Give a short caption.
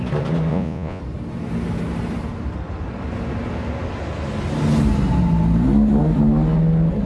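Race car engine revving and accelerating.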